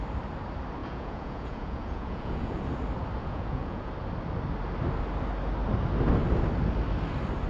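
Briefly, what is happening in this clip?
Road and wind noise on a camera mounted on the outside of a moving vehicle.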